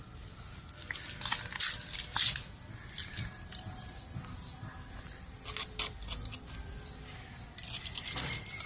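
Small birds chirping over and over, short high chirps, mixed with scattered clicks and scratching.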